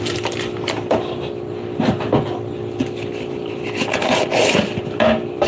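Irregular clicks and knocks of things being handled, more frequent and louder in the second half, over a steady low hum.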